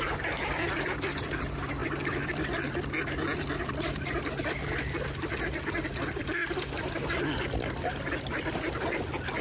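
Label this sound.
duck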